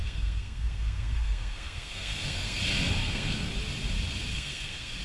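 Ocean swell surging into a cave at the foot of a sea cliff and blasting out a plume of spray, heard as a swelling whoosh about two and a half seconds in, over the low rumble of wind on the microphone.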